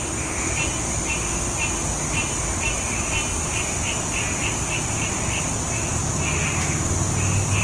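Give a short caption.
Outdoor insect chorus.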